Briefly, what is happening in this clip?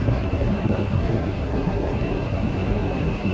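Motorcycle riding at cruising speed.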